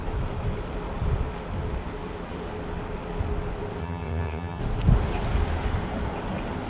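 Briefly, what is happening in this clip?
Street noise heard from a moving bicycle: a constant low rumble of traffic and wind buffeting the microphone, with a faint steady hum for the first part.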